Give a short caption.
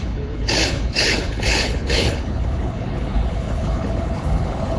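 Street sound while walking on a wet pavement.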